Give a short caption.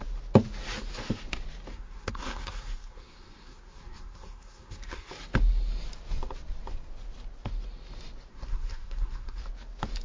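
Hands working soft dough and rubbing the inside of a metal springform cake pan.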